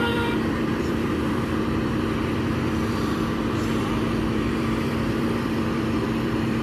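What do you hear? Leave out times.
SANY crawler excavator's diesel engine running steadily under load with a constant hum while the machine levers itself onto a flatbed truck's ramp.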